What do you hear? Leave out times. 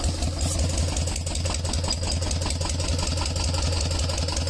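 Single-cylinder diesel engine of a two-wheel walking tractor chugging steadily with a fast, even beat.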